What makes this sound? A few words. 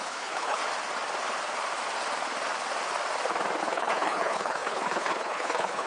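aircraft engine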